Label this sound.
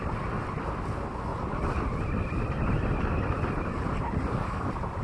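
wind noise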